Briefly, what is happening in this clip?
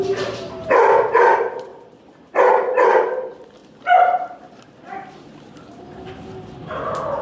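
Shelter dogs barking in repeated bursts and howling.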